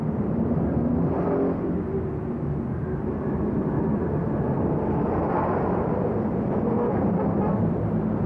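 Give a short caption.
Busy road traffic: cars and trucks passing in a steady stream.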